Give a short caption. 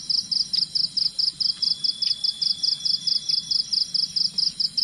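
Insect calling, most likely a cricket or katydid.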